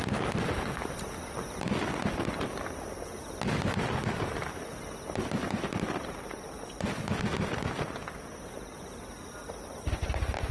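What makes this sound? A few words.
fireworks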